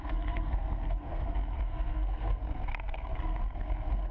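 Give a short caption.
Steady rolling rumble of mountain bike tyres on a gravel path, heard from the moving bike.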